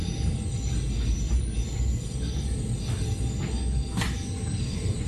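Stadler GTW diesel railcar running along the track, heard from inside: a low steady rumble with a high-pitched wheel squeal made of several steady tones, which dies away near the end. A few sharp clicks come in the second half.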